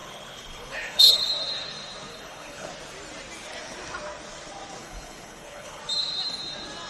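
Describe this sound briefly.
Referee whistles in a busy wrestling hall.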